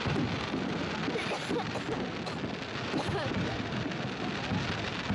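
Fireworks display: a dense, unbroken barrage of bursting shells and crackles.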